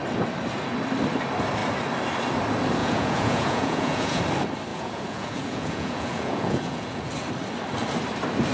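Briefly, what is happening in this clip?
Freight train covered hopper cars rolling past close by: steel wheels rumbling and clattering on the rails.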